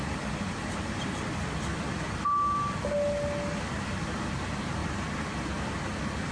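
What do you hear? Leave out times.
Steady airliner flight-deck noise in cruise, the airflow and engine drone heard from inside the cockpit.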